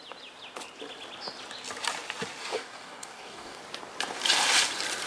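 Footsteps and small crackles of twigs on a leaf-littered forest floor, with a bird trilling briefly in the background. From about four and a half seconds in, a stiff hand brush sweeps in strokes across a rough concrete tabletop, scraping off leaves and grit; these strokes are the loudest sound.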